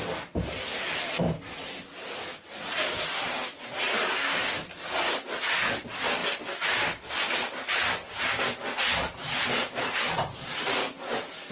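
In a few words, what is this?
floor scrubbing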